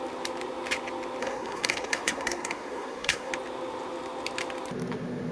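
Scattered light clicks and taps of a small screwdriver and fingers working the screws of an Asus UL80V laptop's plastic hard-drive cover, with one louder click about three seconds in, over a steady hum.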